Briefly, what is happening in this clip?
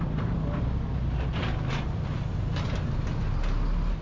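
Motorcycle engine running steadily as it rides through slow town traffic.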